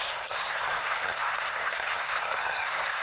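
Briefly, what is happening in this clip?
Shallow stream running over stones, a steady rushing splash, with short high bird chirps now and then.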